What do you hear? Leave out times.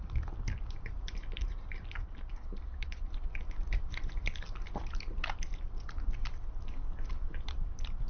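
A cat chewing and biting raw meat: a dense, irregular run of wet smacks and sharp chewing clicks.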